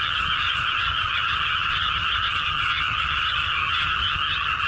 near frogs
愛知 豊田 frog